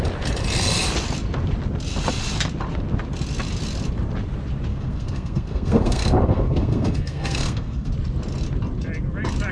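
A Catalina 30's mainsail being hoisted by hand: the halyard rope rasps through the mast's sheaves in a series of pulls, with sailcloth rustling as it rises. Wind rumbles on the microphone underneath.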